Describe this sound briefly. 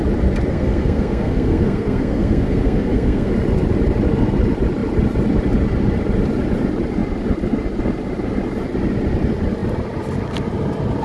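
Car rolling slowly over a dirt yard track, with a steady rumble of engine and tyres heard from inside the cabin and a few light clicks.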